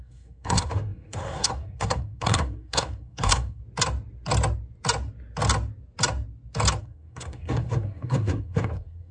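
Commodore 1526 (MPS-802) eight-pin dot-matrix printer printing a graphic: sharp mechanical strokes repeating about two a second. Near the end the strokes come faster and quieter.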